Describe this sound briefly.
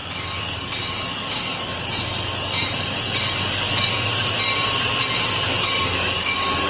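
COASTER commuter train hauled by diesel locomotives passing close by: the low drone of the diesel engines over the rumble of the wheels, with a thin high squeal that slowly falls in pitch.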